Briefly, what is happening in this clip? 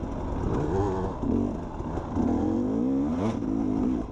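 Off-road dirt bike engine revving up and down several times as the throttle is worked, with rattles and knocks from the bike over rough ground.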